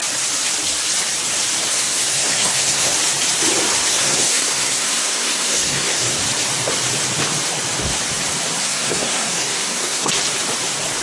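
Steady rush of flowing water from a rocky jungle stream, with a few light clicks near the end.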